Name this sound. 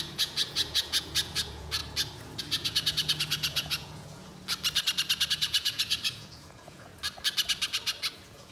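spiderhunter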